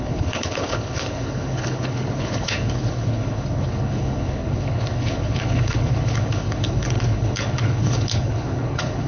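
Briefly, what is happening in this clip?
Scattered light clicks and knocks of handling over a steady low hum.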